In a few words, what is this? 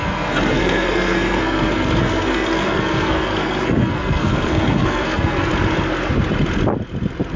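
backhoe engine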